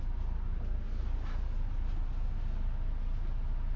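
Mercedes-Benz OC500RF coach idling while parked, a steady low rumble heard inside the passenger cabin.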